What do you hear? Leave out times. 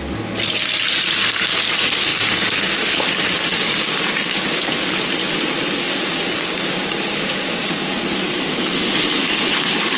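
Potato fries hitting hot oil in a frying pan on a camp stove.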